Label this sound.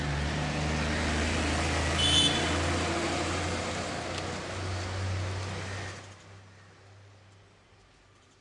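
vehicle engine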